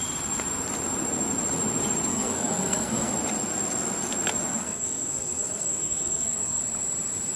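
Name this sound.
insects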